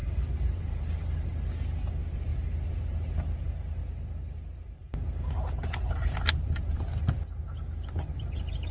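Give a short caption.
Interlocking foam puzzle mats and sheets being handled and set down on folded-down car seats, with a few soft knocks and taps.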